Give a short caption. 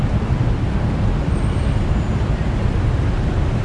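Steady road traffic noise, a continuous low rumble of vehicle engines and tyres.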